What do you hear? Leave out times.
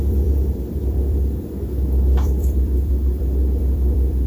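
Steady low room hum with a few faint, separate snips as small scissors cut the leathery shell of a ball python egg.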